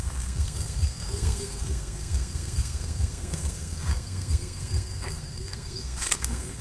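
An insect trilling in high, steady stretches of about a second each, repeated. Under it are short rustles and knocks from weeds being pulled and handled, and a constant low rumble.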